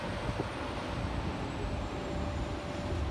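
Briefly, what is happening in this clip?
E.652 "Tigre" electric locomotive running through at the head of a container freight train.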